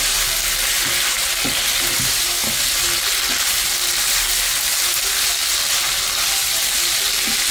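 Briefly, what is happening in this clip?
Rabbit pieces in masala sizzling as they fry in oil in a nonstick pan, stirred and scraped with a wooden spatula. The liquid has cooked off and the meat is dry-roasting.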